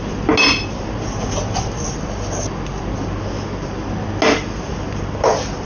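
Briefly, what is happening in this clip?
Four light clinks and knocks of kitchenware as dough is handled: hands and dough touching a stainless steel mixing bowl and a ceramic plate, the first with a short metallic ring. A faint low hum runs underneath.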